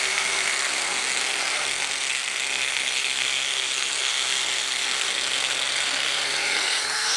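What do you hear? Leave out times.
Small angle grinder with a thin cutting disc running with a steady whine as it cuts through flattened PVC plastic.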